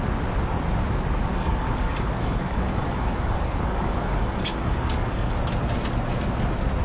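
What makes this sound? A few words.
bird pecking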